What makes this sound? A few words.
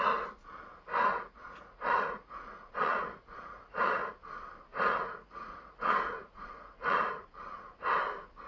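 breathing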